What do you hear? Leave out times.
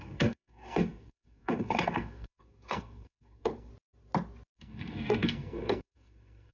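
Makeup products and small containers being set down and tapped into place on a vanity shelf and in drawers: a string of about a dozen short, sharp clicks and clatters with brief pauses between them, a couple of them in quick pairs.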